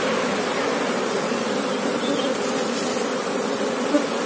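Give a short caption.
Asian honey bees (Apis cerana) buzzing steadily in a dense mass around an opened hive and a lifted brood comb, with a few light knocks.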